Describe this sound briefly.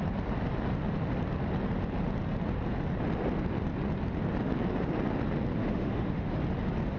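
Steady low rumble of wind buffeting a handheld action camera's microphone in flight under a tandem paraglider, with no engine or voices.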